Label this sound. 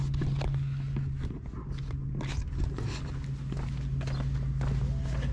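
footsteps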